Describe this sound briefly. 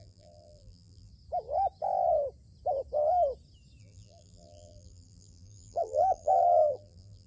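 Spotted doves cooing.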